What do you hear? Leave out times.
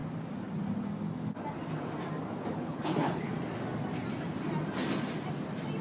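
Road traffic passing close by: cars, vans and trucks go by one after another.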